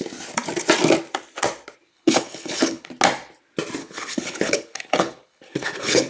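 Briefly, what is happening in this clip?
Cardboard case and hockey card boxes being handled: boxes slid out of the case and set down in a stack, with irregular rustling, scraping and light knocks.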